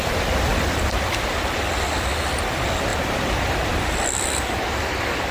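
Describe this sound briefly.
Steady outdoor background noise: a fluctuating low rumble under an even hiss, with no distinct events.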